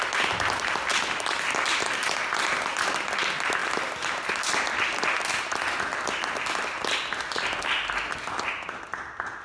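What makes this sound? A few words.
audience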